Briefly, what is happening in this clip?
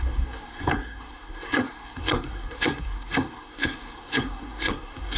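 Large knife chopping a sweet bell pepper on a wooden cutting board.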